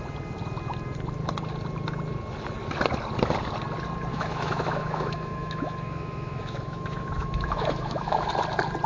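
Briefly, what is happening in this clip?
Electric fishing shocker whining steadily at a high pitch while the current runs through the water.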